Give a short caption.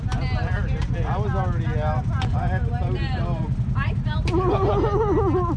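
An engine idling steadily with a low, even rumble, under several people talking.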